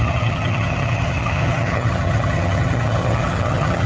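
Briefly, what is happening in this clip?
Tractor engine running steadily with an even low throb.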